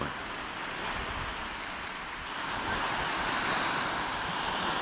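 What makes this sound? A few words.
ocean waves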